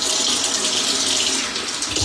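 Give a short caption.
Bathroom tap running as cleansing milk is rinsed off a face with water.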